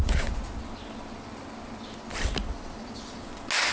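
Two brief whooshing noises about two seconds apart, then a single sharp hand clap near the end.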